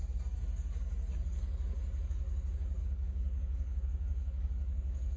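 1992 Pontiac Trans Am's V8 idling, a steady low rumble with even pulses.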